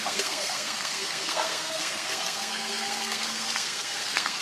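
Steady rain falling: an even hiss with a few scattered drips and taps.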